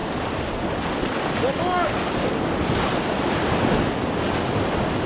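Steady rush of whitewater rapids, with wind buffeting the microphone.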